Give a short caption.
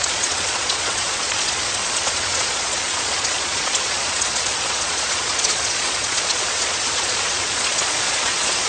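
Steady rain falling, an even hiss with scattered sharper ticks of single drops.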